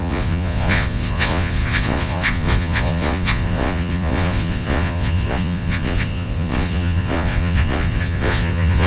R. do Monte da Poça, Portugal - sound walking the dog
Braga, Portugal, 9 August 2022, 21:40